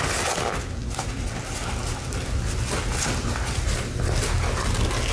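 Packaging being handled: soft, scattered rustles and light taps as an item in a bag is unwrapped.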